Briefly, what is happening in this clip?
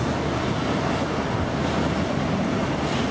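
Steady, loud roar of jet and machinery noise on an airport apron, with no distinct events.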